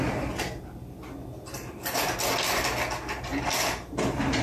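Handling noises from preparing food at a kitchen counter: several short bouts of rustling and scraping, over a low steady hum.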